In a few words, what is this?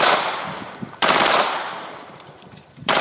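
machine pistol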